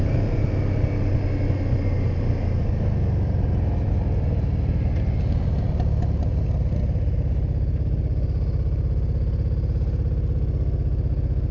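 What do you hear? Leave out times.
Yamaha Drag Star 400's V-twin engine running steadily while the motorcycle is ridden slowly through a turnaround.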